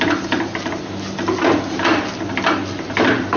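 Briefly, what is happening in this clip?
Wooden spoon stirring and scraping onion, tomato and spice masala in a clay pot while it sizzles in oil, in quick repeated strokes.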